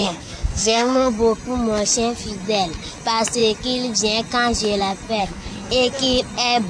Avepozo, Togo, rec feb. 1984
6 year old Marie is reciting a french text learned in school